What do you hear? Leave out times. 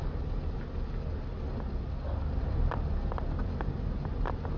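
Steady low road and engine rumble of a moving car.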